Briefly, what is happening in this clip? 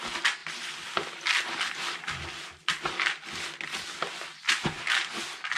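Hand stirring and kneading a damp mix of fishing pellets, hempseed and groundbait in a plastic bucket: a dense gritty rattle and crunch of many small grains.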